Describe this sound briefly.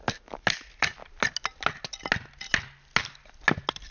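Axe splitting firewood into kindling on a chopping block: a long run of sharp wooden cracks and knocks, some in quick clusters, with short pauses between.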